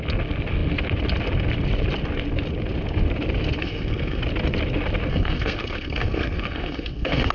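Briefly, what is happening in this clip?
Mountain bike descending a rough, rocky trail at speed, heard from a camera on the rider: wind rushing over the microphone, with tyres rolling over loose rock and the bike rattling.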